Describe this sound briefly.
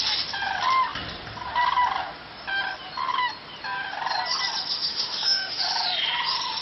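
A large flock of migrating common cranes calling overhead.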